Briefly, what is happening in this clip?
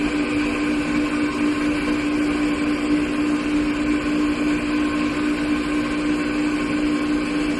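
Steady motor hum inside an enclosed Ferris wheel gondola, a pitched drone over a whooshing hiss.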